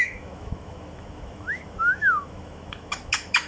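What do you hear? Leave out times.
Rose-ringed (Indian ringneck) parakeet whistling and chirping: repeated arched whistles and short rising and falling notes, broken by quick trains of clicks.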